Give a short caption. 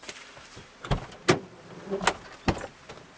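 Ford E350 van's hinged side door being unlatched and swung open: a few sharp metallic clacks from the handle and latch.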